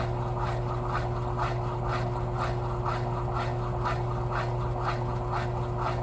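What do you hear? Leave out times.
Electrolux Turbo Economia LTE06 6 kg top-loading washing machine running, a steady motor hum with a fine rapid chatter over it.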